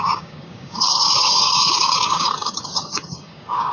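Felt-tip marker drawing lines on paper, its tip scratching in strokes: a brief one at the start, a longer one of about two seconds from about a second in, and another starting near the end.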